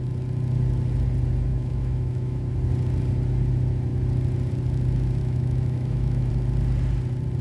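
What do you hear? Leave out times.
Passenger ferry's engines running at steady cruising power, heard inside the cabin as a loud, even low hum with a stack of steady tones above it.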